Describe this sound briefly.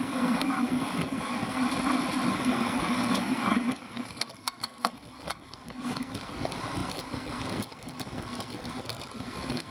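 Wind and road noise from a road bike riding along at speed, picked up by a bike-mounted action camera.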